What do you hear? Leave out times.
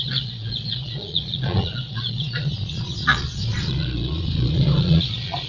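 Chickens clucking over a steady high-pitched buzz.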